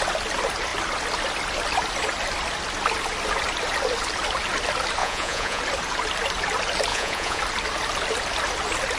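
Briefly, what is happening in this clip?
River water flowing steadily.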